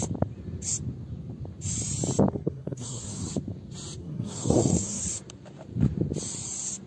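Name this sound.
spray can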